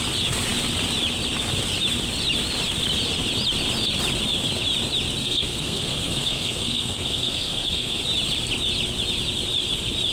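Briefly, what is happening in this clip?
Thousands of young chicks peeping at once in a brooder house: a dense, continuous chorus of high cheeps.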